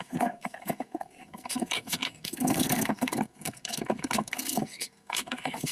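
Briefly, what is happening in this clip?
Irregular metallic clicks and scrapes of needle-nose pliers working in the corner of an aluminum screen-window frame, tugging at the worn fuzzy weather strip to pull it out.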